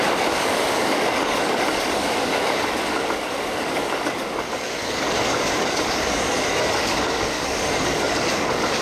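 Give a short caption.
KiHa 183 series diesel express train approaching and passing close by, its diesel engines running and its wheels clacking over the rail joints.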